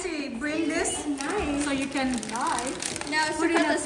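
Several voices talking over one another, a woman's among them, in an indoor group conversation.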